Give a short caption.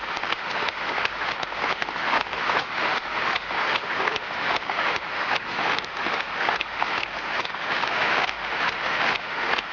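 Concert hall audience applauding, the clapping settling into a steady rhythmic beat in unison.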